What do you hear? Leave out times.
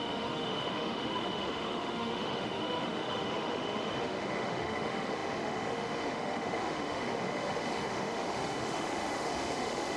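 E2-series Tohoku Shinkansen train moving along the platform: a steady rumble of wheels and running gear.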